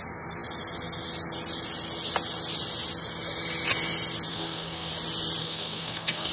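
A steady hum with a high hiss of air, and a few faint clicks as the flywheel of a small vertical slip-eccentric mill engine is stopped and turned back by hand to reverse it.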